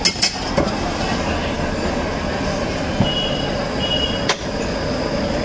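Busy street ambience: a steady din of traffic with a few sharp clinks and three short high beeps in the second half.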